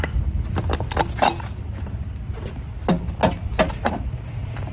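Scattered clicks and knocks as the metal bracket of a Harley-Davidson rider backrest is handled and slid into its slot in the seat; the loudest knock comes about one and a half seconds in. A steady high-pitched tone sounds throughout in the background.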